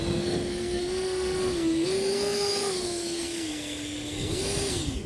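Electric ducted fan of an FMS Futura RC jet whining as the jet taxis on grass. Its pitch steps up and down with the throttle. Near the end the whine rises briefly, then falls away sharply as the fan spools down.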